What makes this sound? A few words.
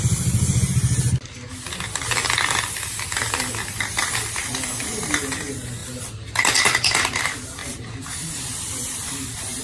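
engine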